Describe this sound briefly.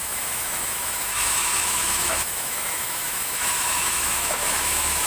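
Vertical band saw running with a steady high whine over a low motor hum, its blade cutting a log slab into boards.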